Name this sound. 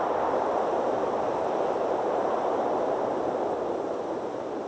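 surf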